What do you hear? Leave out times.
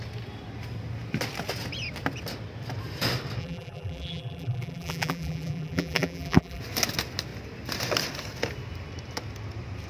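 Domestic pigeons flapping and shifting about, making irregular wing rustles and light taps.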